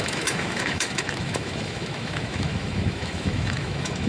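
Steady low outdoor rumble, with a few short sharp clicks about half a second and a second in.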